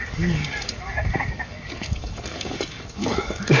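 Mostly a quiet stretch of faint background sound, then a person bursts out laughing near the end.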